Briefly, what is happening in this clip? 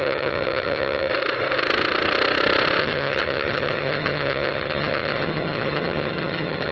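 Motorcycle engine running steadily as the bike rides along at low speed, picked up by a bike-mounted camera.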